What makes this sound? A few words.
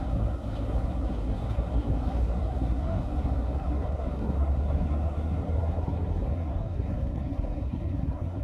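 truck engine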